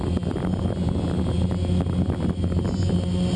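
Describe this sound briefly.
DJI Phantom quadcopter's four electric motors and propellers humming steadily in flight, heard close up from the camera mounted on the drone.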